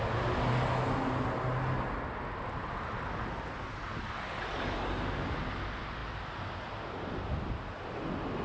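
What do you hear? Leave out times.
City road traffic heard from a bicycle: a steady wash of passing motor vehicles, with wind buffeting the microphone.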